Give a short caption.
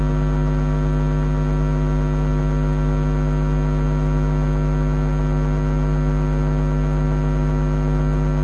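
Steady electrical mains hum with many overtones, unchanging throughout. No sound from the lions can be heard above it.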